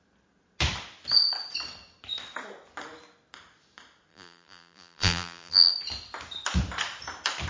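Table tennis rally starting about half a second in: a serve and forehand drives, the ball clicking off rubber paddles and bouncing on the table with short ringing pings. Several strokes land much louder than the rest.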